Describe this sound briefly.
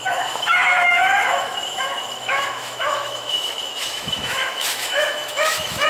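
Beagles baying and yipping in a string of short, repeated calls.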